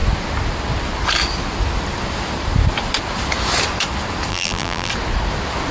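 Light handling noise from a Makita DHR202Z rotary hammer and its parts: scattered small clicks and rattles, with a low bump at the start and another about two and a half seconds in.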